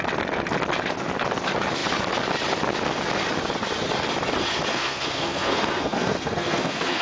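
Bobsleigh running at speed down an ice track, heard from inside the sled: a loud, steady rushing noise with constant small rattles from the runners on the ice.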